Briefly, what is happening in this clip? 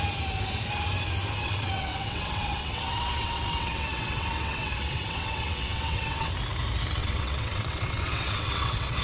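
Handheld electric polisher with a foam pad running while buffing painted body panels.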